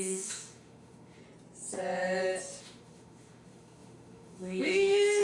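Girls' voices singing in short held notes: three phrases, at the start, about one and a half seconds in, and a longer one near the end that slides down in pitch.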